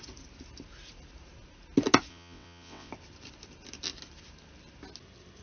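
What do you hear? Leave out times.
Kitchen knife and herring on a plastic cutting board: a few sharp knocks.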